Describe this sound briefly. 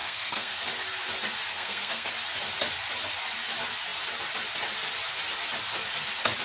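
Chicken and small potatoes sizzling as they fry in a pan.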